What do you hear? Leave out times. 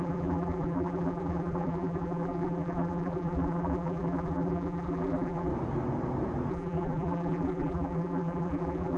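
Steady cabin noise inside a Boeing 737-8 MAX in flight: the drone of airflow and the CFM LEAP-1B engines with a low, even hum, unchanging throughout.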